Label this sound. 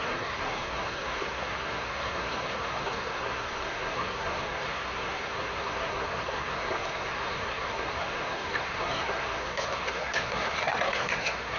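creek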